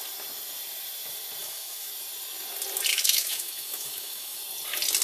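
Tap water pouring from a laundry-tub faucet onto a dryer lint screen and running through it into the tub, a steady splashing hiss that gets louder for a moment about two and a half seconds in and again near the end. This is a check for a lint screen clogged by fabric-softener-sheet residue.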